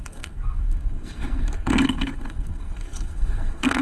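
Two short knocks about two seconds apart as shells are dropped into a white plastic bucket and knock against the other shells and the bucket, over a low steady rumble.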